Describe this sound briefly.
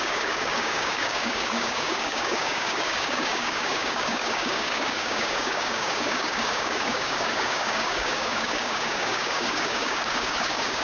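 Steady, even rush of flowing water, with no breaks or distinct events.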